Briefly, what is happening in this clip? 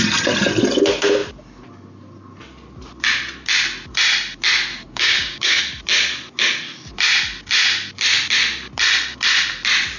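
Scattered knocks and clatter.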